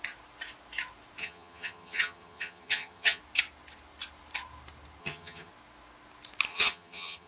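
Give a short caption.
Small plastic spoon stirring and scraping a wet powder mix in a plastic tray.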